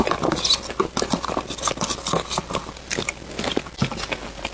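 Close-miked eating sounds: a metal spoon scraping a plastic cup of matcha cake, then chewing, with many sharp, irregular clicks and smacks, the loudest about a second and two seconds in.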